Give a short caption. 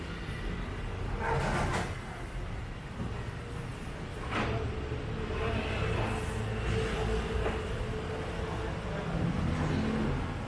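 A kitchen knife cutting small fruits on a plastic cutting board, with a few short knocks of the blade and fruit on the board.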